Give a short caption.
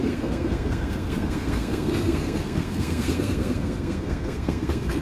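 Freight train cars rolling past close by: a steady rumble of steel wheels on the rails with repeated clickety-clack clicks, swelling and easing in loudness as boxcars and tank cars go by.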